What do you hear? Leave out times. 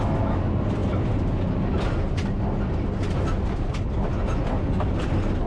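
Rally car's in-cabin noise as it slows on a gravel stage: the engine note drops away in the first moment off the throttle, leaving a heavy low rumble of tyres and drivetrain, with stones and gravel repeatedly clattering against the underbody.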